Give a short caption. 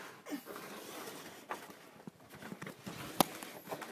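Scuffing steps and clambering on cave rock with phone-handling noise.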